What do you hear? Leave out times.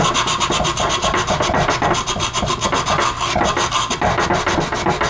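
Sandpaper rubbed by hand in rapid back-and-forth strokes, smoothing off a small burr on a kit part.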